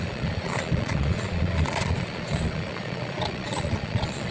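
Labrador puppy chewing crusty bread: irregular crunches and wet mouth clicks, the sharpest about one and two seconds in, over a steady low rumble.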